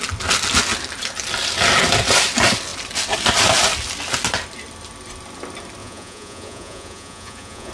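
Crinkling and rustling of a red anti-static bubble-wrap bag as it is handled and opened to take out a circuit card, lasting about five seconds. After that there is only low room tone.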